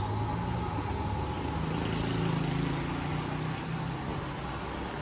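Road traffic: motor vehicle engines running in the street, a steady low hum that swells a little about two to three seconds in.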